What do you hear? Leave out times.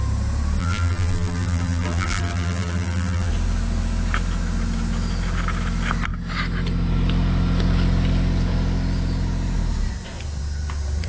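A steady low mechanical hum, like an engine running, with a few sharp light clicks and taps as a pick pries the plastic keypad ribbon connector out of the pallet jack's tiller head.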